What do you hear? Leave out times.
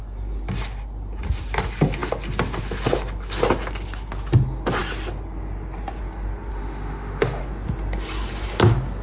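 Paper and plastic packaging rustling and rubbing as it is handled, with scattered light clicks and taps.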